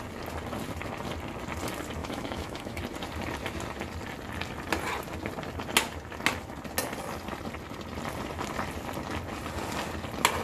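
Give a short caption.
Pot of sinigang soup bubbling at a steady boil, with a few sharp clicks scattered through.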